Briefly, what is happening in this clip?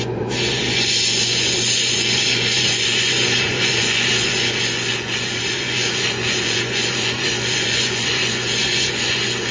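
Hiss of Tamiya TS-14 lacquer being sprayed in long passes.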